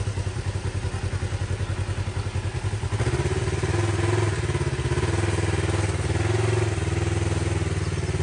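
Polaris RZR side-by-side's engine running at low speed with an even pulsing beat. About three seconds in it revs up and holds a louder, steadier note under light throttle.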